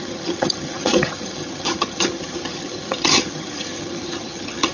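Scattered light metallic clicks and clinks as a connecting rod and its big-end cap are handled on the crankshaft of a stripped Toyota 3S-GE engine. There are about six in all, the sharpest about a second in and the loudest a little after three seconds.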